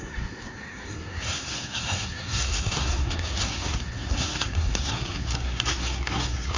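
Rustling and crackling of dry leaf litter and twigs as someone moves through brush, irregular small snaps and steps, over a low wind rumble on the microphone.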